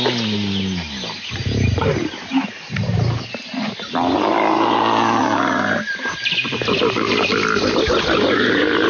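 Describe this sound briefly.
Camels groaning and bellowing: a series of deep, drawn-out calls, some sliding down in pitch, with rough, gurgling stretches between them.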